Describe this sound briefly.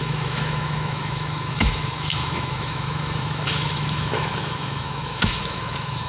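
Four sharp knocks, irregularly spaced.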